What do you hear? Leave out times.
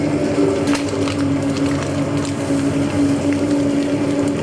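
Electric meat grinder running steadily with a constant motor hum while chunks of raw meat and fat are fed in and minced, with scattered short clicks.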